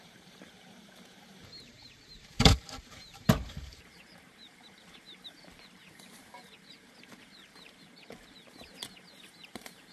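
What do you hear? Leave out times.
Large knife chopping and shaving a bamboo pole.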